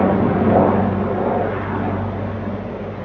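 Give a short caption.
Fire department helicopter approaching.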